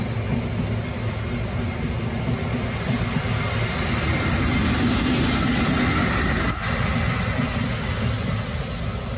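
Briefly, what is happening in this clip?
SBB Re 4/4 II electric locomotive rolling slowly along station tracks.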